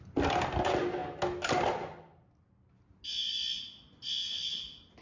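Fire alarm horns sounding. A loud, harsh horn blast lasts about two seconds. After a brief silence come two high, steady horn tones about a second apart.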